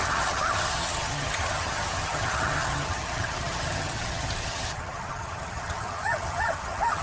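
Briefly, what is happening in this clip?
German shepherd giving short high-pitched yelps and whines in several bursts.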